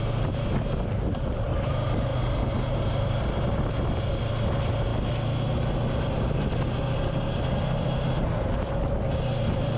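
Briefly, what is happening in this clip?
A motor running steadily.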